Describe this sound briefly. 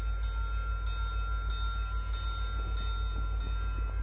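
VIA Rail F40PH-2 diesel locomotive passing close by, its engine a loud deep rumble.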